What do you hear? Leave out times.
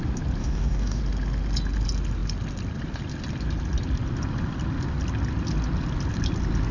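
Samosas frying in hot oil in a pan: a steady sizzle with scattered small crackles and spits, over a low rumble.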